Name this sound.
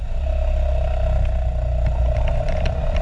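scooter engine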